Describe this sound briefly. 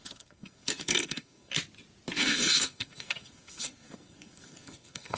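Paper CD booklet being pulled out and unfolded by hand: a series of short rustles and slides.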